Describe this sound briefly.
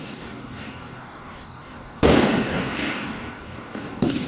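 Aerial fireworks going off.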